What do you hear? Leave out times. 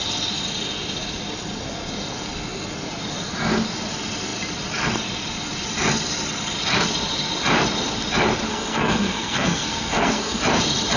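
BR Standard Class 9F 2-10-0 steam locomotive starting a train, with a steady hiss of steam.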